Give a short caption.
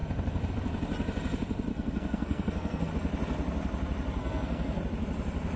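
Formation of helicopters led by a CH-47 Chinook tandem-rotor helicopter flying overhead, the rotor blades beating in a steady, rapid throb.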